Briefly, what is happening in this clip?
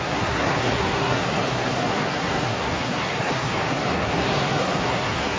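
Ocean surf washing against a rocky shore, a steady rushing hiss with no single wave standing out.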